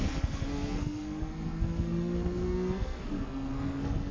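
Car engine under hard acceleration, heard from inside the car: its pitch climbs steadily, drops with a quick upshift about two and a half seconds in, then climbs again.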